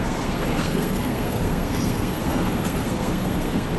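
Steady room noise: an even low rumble, with a thin high whine that comes and goes and a few faint clicks.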